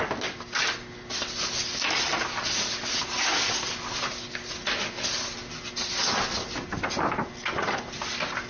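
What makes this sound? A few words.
paper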